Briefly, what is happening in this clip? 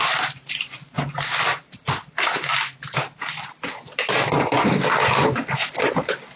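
Foil-wrapped Upper Deck hockey card packs crinkling and rustling as they are pulled out of an opened cardboard hobby box and handled, in irregular short bursts with light cardboard taps.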